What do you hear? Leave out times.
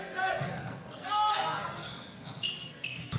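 Live basketball play on a hardwood gym floor: the ball bouncing, sneakers squeaking in short high squeals, and players and spectators calling out, all echoing in the gym.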